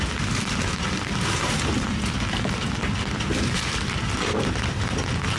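Plastic postal mailer and the wrapping inside crinkling and rustling in irregular crackles as the package is opened and its contents pulled out.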